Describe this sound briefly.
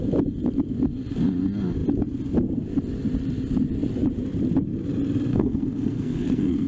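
Trail motorcycle engine running steadily at low revs on a rough dirt track, close to the microphone, with small throttle changes and knocks and rattles from the bike over the ground.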